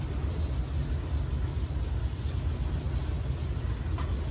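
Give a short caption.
KTMB Class 26 diesel locomotive hauling a train of flatbed freight wagons away.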